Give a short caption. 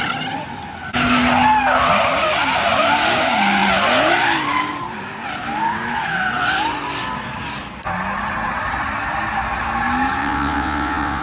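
Drift cars sliding through corners: engines revving hard, their pitch sweeping up and down again and again, with tyres squealing and screeching. The sound breaks off and jumps abruptly several times between short passes.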